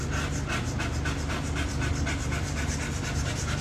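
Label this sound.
scrub pad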